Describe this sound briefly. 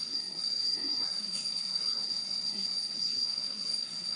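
Insects droning in one steady high-pitched tone, with a few faint clicks.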